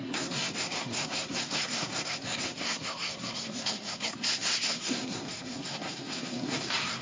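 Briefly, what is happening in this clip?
Hand sanding of body filler on a car's steel quarter panel with a sanding pad.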